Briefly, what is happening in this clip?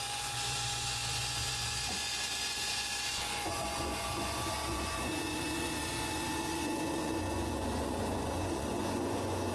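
Small CNC mill's spindle running a 1/8-inch ball-nose end mill as it cuts a slot in a metal plate: a steady machine whine.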